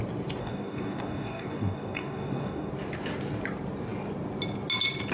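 Tableware sounds at a meal: soft scattered clicks of chopsticks on porcelain, then a sharp ringing clink of dishes about four and a half seconds in, followed by a brief eating sound as food is bitten.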